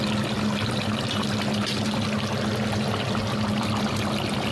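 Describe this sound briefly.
Deer meat curry simmering in a pot, its thin spiced liquid bubbling with a steady hiss.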